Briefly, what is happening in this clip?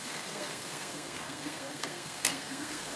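Boondi (gram-flour batter drops) deep-frying in hot oil in a steel kadai: a steady sizzle and crackle.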